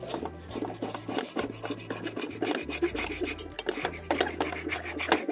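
Metal scraper rasping across a thick steel griddle plate in quick repeated strokes, scraping off grease and burnt-on residue while the plate is still warm.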